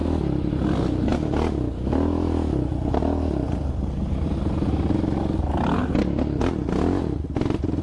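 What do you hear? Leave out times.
Sport quad engine being ridden hard on a dirt trail, revving up and down again and again with the throttle, with rattles and knocks from the quad over rough ground.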